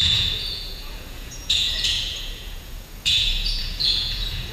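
Basketball shoes squeaking on the gym's wooden court in three short bursts of high squeaks, with a low thud of the ball near the first.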